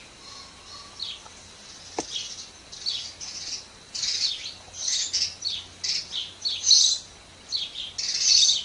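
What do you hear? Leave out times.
Birds chirping and calling: many short, high chirps in irregular bunches, with a faint steady high whine underneath.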